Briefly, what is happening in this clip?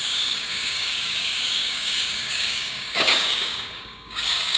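Dromida 1/18 electric RC rally car running on a concrete floor: a steady high-pitched whine and hiss of its motor, gears and tyres.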